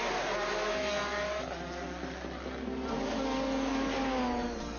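Rally car engines revving hard, pitch climbing and dropping through gear changes as the cars pass at speed.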